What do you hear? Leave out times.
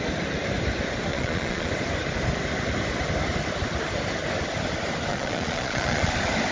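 Ocean surf breaking on the beach: a steady roar of waves without a break.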